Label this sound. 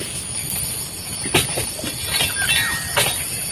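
harvesting chisel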